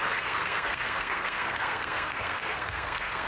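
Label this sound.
applause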